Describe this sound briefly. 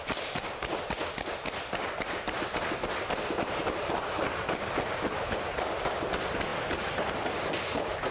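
Cupped hands slapping up a leg in qigong cupping self-massage.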